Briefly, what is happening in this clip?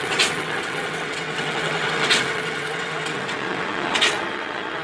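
Powder bag-filling machinery running.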